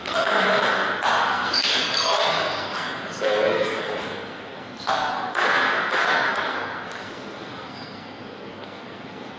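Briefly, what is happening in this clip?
Table tennis rallies: the celluloid ball clicking back and forth off the paddles and table in a quick, even beat, each click ringing briefly in the hall.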